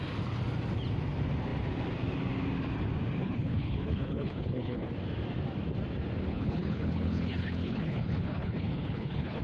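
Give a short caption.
Street noise: vehicles running and passing in a steady din, with indistinct voices of people nearby.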